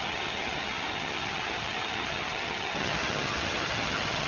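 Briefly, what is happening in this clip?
Jet engine of a jet-powered drag truck running with a loud steady rush and a high whine.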